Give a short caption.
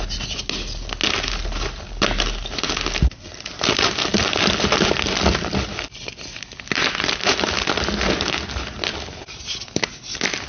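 Blocks of gym chalk crushed and crumbled between the fingers over a bed of loose chalk powder: irregular sharp crunches and snaps over a soft, dry crumbling.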